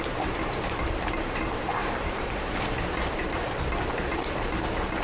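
Silicone spatula stirring a thick mixture of desiccated coconut, reduced milk and paneer in a steel pan: irregular small clicks and scrapes over a steady noisy hiss.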